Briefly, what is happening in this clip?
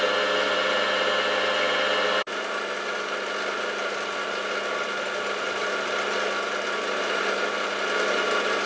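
Milling machine spindle running steadily with an edge finder in the chuck: a constant motor hum with several steady tones.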